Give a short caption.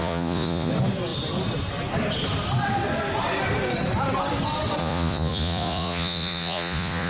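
Live indoor basketball game: a basketball bouncing on a hardwood court and sneakers squeaking, amid voices of players and spectators echoing around a large gym.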